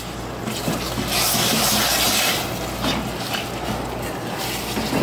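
A spatula stirring sugar, milk and melted butter in a metal saucepan: a soft, gritty scraping of the undissolved sugar against the pan, swelling for about a second from one and a half seconds in, with a few light ticks later.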